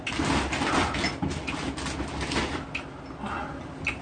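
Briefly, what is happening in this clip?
Eating sounds: chewing and slurping, with scattered short clicks of a spoon and chopsticks against dishes.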